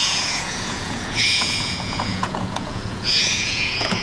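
A car's plastic fuel filler cap being unscrewed by hand from the filler neck: three short bursts of scraping noise as the cap is turned.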